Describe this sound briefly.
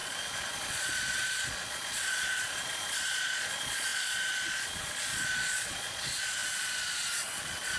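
Angle grinder with a sanding disc running continuously against a dried agave stalk. Its whine wavers in pitch as the disc is worked into the wood.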